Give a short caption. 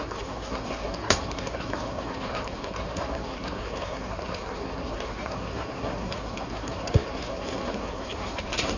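A pot of stew peas with pigtails and dumplings simmering, bubbling steadily, with a few sharp clicks scattered through.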